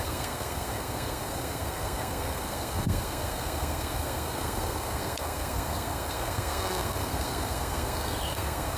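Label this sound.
outdoor ambience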